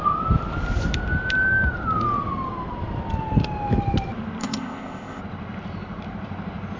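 A siren wailing: its pitch rises slowly for about two seconds, then falls more slowly and fades out about halfway through. A low rumble and a few sharp clicks sound underneath.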